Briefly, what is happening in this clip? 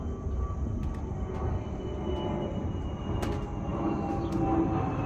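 Dog pawing and splashing in the water of a shallow plastic wading pool.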